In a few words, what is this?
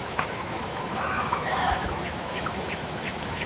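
insects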